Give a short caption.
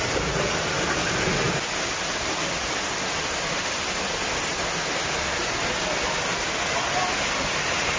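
Mountain-stream waterfall pouring over rock: a loud, steady rush of falling water.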